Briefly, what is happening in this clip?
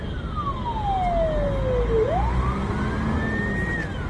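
Emergency vehicle siren wailing.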